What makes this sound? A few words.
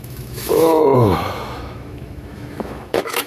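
groan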